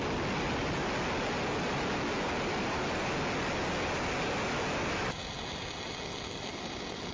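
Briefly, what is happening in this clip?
Proton-M rocket lifting off on its six first-stage engines.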